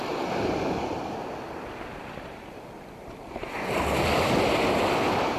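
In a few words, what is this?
surf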